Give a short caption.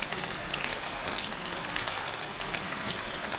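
Steady rain: an even hiss with many small drop ticks scattered through it.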